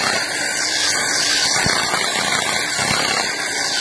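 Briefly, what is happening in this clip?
Power drill running steadily with a 3/8-inch bit, wallowing out a hole in a metal lock bracket to widen it.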